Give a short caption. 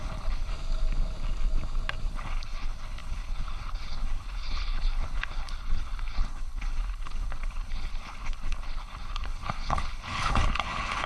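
Skis sliding and scraping over a groomed snow piste, heard through a chest-mounted action camera, with a steady low rumble of wind and movement on the microphone.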